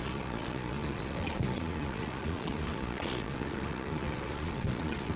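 Tennis ball struck by rackets in a forehand rally: sharp pops about one and a half seconds in and again near three seconds, then a dull ball bounce near the end.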